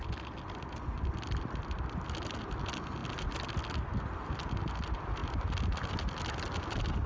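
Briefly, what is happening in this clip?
A ridden two-wheeler rattling and clicking as it rolls over city pavement, with wind rumbling on the microphone.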